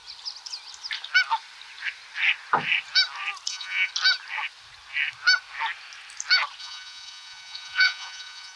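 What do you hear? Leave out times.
Geese honking.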